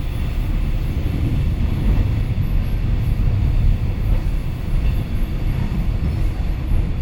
Toucheng Township, Yilan County - Local Train
from Guishan Station to Daxi Station, Binaural recordings, Zoom H4n+ Soundman OKM II
Yilan County, Taiwan, November 2013